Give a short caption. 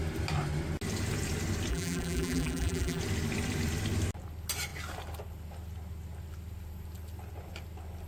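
Flat metal spatula stirring and scraping jackfruit curry in a metal kadhai, with sharp clinks and scrapes against the pan over a steady sizzling hum of cooking on the gas stove.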